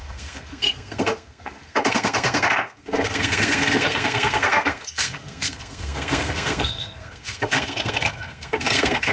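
Saw cutting through plywood board in several bursts of rapid, evenly repeated strokes, each a second to a few seconds long, with short pauses between.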